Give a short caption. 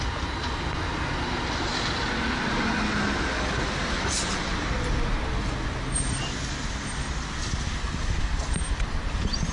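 Schindler Waggon Be 4/6 tram running past close by.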